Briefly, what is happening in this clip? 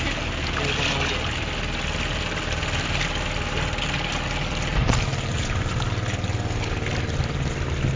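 Shallow seawater trickling and sloshing over a low, steady rumble.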